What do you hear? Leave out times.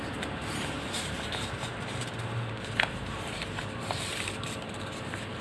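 Paper rustling and crackling as a strip of origami paper is folded and creased by hand, with a few scattered sharp crackles.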